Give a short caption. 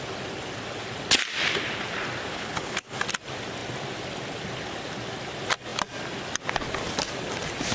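Steady rushing outdoor noise at a beaver pond, with a few faint high chirps.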